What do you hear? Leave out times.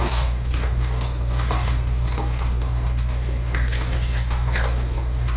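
Two small curly-coated dogs play-wrestling on a hard floor: scattered scuffling and clicking of paws and claws.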